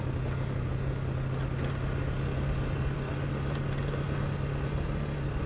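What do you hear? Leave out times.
Motorcycle engine running at a steady cruising speed on a dirt track: one unbroken low drone with wind and gravel noise over it.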